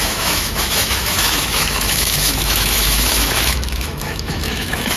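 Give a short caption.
Packaging being unwrapped by hand. A plastic-wrapped parcel is torn open and crinkled.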